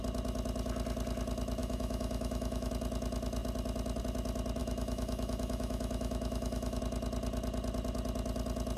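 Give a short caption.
Electric water pump running steadily, a constant low hum, picked up by a microphone placed inside the pump's box.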